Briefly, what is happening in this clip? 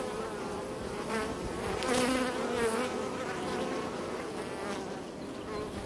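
Honey bees buzzing at a hive entrance: a dense, steady hum of many bees, with single bees flying close past now and then, their buzz rising and falling in pitch as they go by.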